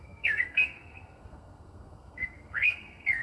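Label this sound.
bird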